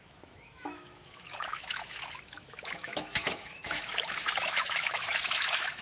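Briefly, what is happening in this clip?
Water poured and splashing over cut pangasius fish pieces in a metal pot in three bouts, as the fish is washed, with knocks and clatter of fish and metal vessels between the pours.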